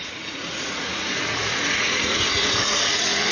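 Engine noise of a passing motor vehicle, swelling to a peak about two and a half seconds in and then easing off.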